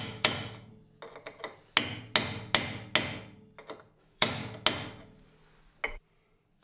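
Hammer blows on the steel brake backing plate of a VW Beetle rear drum brake, knocking at the rusted, seized brake adjustment screws to free them. There are about ten sharp metallic strikes in quick groups, each ringing briefly, and they stop about five and a half seconds in.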